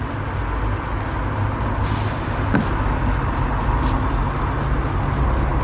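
A single sharp click about three seconds in, from a plastic wiring connector at the boot light being unplugged or snapped together, with a few faint handling rustles. Under it runs a steady low rumble.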